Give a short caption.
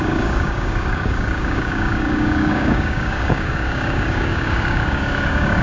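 A moving vehicle's engine running under heavy wind rush on the microphone.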